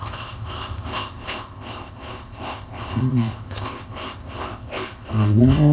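A steady, high-pitched rasping pulse repeating about three times a second throughout. A man's voice gives a short sound about three seconds in and a longer drawn-out one near the end.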